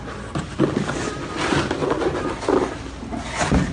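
A shipping box being opened by hand: irregular scraping and rustling of its flaps and packing, with a dull thump about three and a half seconds in.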